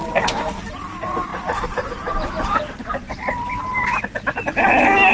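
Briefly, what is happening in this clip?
A flock of domestic hens clucking as they come out of the coop.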